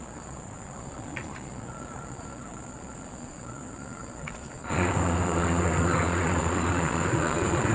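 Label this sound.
insects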